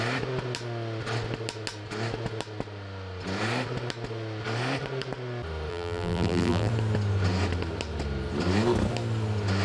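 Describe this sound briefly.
Stock exhausts of two stationary cars being free-revved in repeated blips, each rev rising and falling.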